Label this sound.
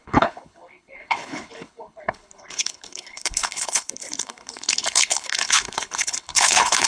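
plastic wrapper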